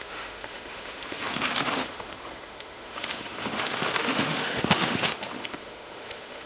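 Rustling and shuffling of clothing and gear as a person moves and handles a hatchet in its leather sheath. It comes in two spells, the second longer, with a few sharp knocks.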